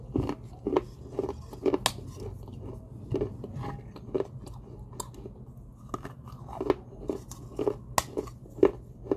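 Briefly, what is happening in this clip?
Close-up chewing of fired terracotta clay pottery.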